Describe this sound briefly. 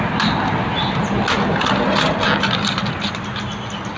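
A small cardboard box of piston rings being opened by hand and its paper wrapping handled.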